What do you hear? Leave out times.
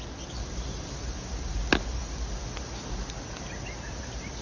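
Outdoor nature ambience.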